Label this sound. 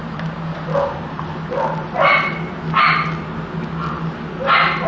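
dog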